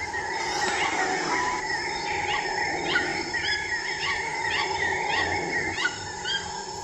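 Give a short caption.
Tropical rainforest ambience: many birds calling in short repeated chirps and whistles over a steady background drone.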